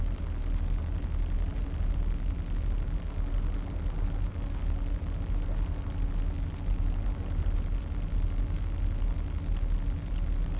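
Wind buffeting a small camera microphone: a steady, fluttering low rumble, with a faint steady hum underneath.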